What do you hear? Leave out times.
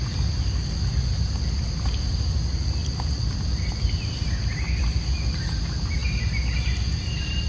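Steady background drone of insects over a low outdoor rumble.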